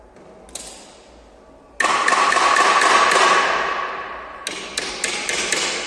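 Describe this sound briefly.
Hollow bamboo pieces scraping and knocking against a bamboo-slat tabletop as a small bamboo trophy is picked up and handled.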